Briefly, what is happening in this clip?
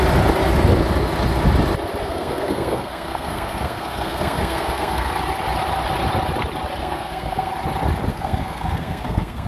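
Wind buffeting the microphone over the steady hum of an idling truck engine.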